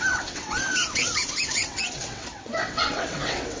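Puppy whimpering: a string of short, high squeaks in the first two seconds, with some rustling against the blanket.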